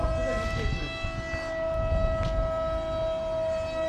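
Radio-controlled model airplane's motor whining at a steady high pitch, with wind rumbling on the microphone.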